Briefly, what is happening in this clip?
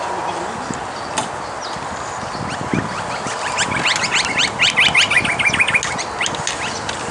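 Birds calling in repeated rapid chattering trills, coming in short bursts again and again.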